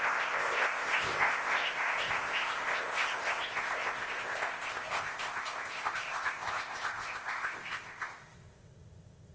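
Audience applauding, a dense patter of many hands clapping that dies away about eight seconds in.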